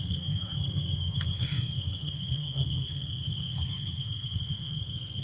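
Steady, high-pitched insect chorus holding one continuous shrill tone, with a fainter higher one above it, over a constant low rumble.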